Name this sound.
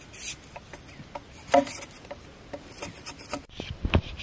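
machete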